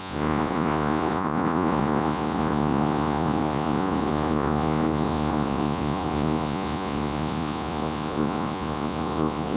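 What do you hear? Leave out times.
Thunderstorm: steady rain.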